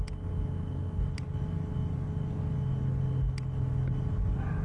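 Steady low hum with a faint thin high whine, broken by three short sharp clicks, about a third of a second, a second and a half, and three and a half seconds in.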